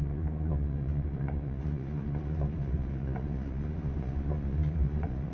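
Steady low rumble inside the cab of a Class 186 electric locomotive, with faint light ticks about once a second.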